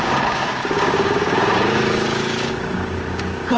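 Riding lawn mower's small engine running loudly and steadily. It drops away suddenly about two and a half seconds in.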